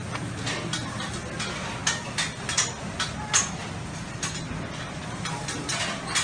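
Busy buffet restaurant ambience: steady background noise of the room with irregular clinks and clatters of dishes and serving utensils.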